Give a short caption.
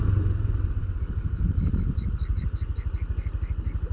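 Motorcycle engine running at low speed, its beat slowing and getting quieter as it eases off toward idle.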